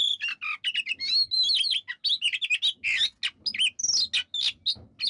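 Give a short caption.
Oriental magpie-robin singing loudly in a fast, dense run of varied whistles, chirps and harsh rasping notes.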